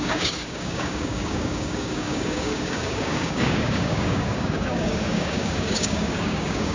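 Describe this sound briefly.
Factory assembly-floor din: steady machinery noise with occasional clanks of metal and tools, and indistinct voices.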